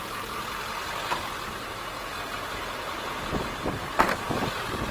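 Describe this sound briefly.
A vehicle engine idling steadily.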